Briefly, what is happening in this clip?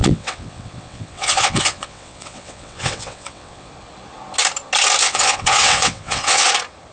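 Metal clinking and rattling from a drum-brake shoe and its parking-brake lever being handled.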